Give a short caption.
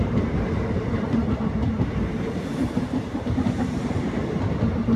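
Two coupled Class 442 electric multiple units running through.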